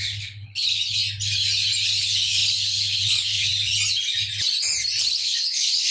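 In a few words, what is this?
lovebird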